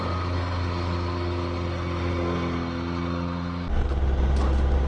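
Vibratory plate compactor's engine running steadily as it compacts gravel fill. About four seconds in, it cuts abruptly to a louder, deeper engine drone.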